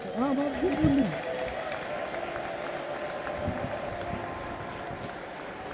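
A large congregation applauding: clapping builds about half a second in and then holds steady, with a brief raised voice near the start.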